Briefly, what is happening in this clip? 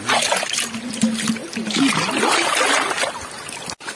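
Pond water splashing and sloshing as a hand works a submerged drain-pipe fitting.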